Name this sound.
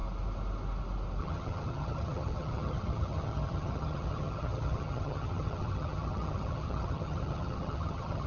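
truck engine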